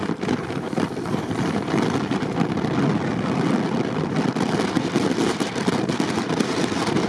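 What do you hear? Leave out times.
Mercedes G-Class off-roader's engine running under load while its wheels spin, churning through snow and sand to get unstuck; a steady, unbroken noise throughout.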